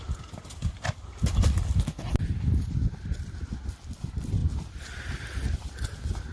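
A pony's hoofbeats at a canter on grass, a dull uneven thudding that is loudest in the first half and fades later.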